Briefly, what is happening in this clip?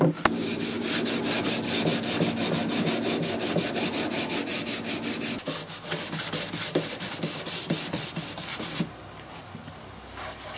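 Wooden boards being scrubbed hard by hand with rapid back-and-forth strokes.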